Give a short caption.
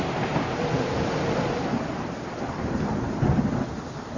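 A heavy rolling rumble like thunder, with a steady rain-like hiss. It follows a loud boom just before and slowly dies away.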